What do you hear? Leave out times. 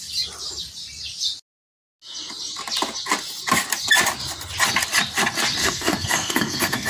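Hand screwdriver working screws out of a Yamaha Mio scooter's body panels.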